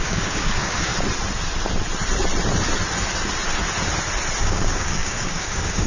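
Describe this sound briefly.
Sea surf on a beach.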